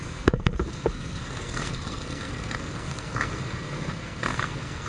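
A pack of motocross bikes running together at a race start, a dense steady engine din. A few sharp knocks stand out in the first second.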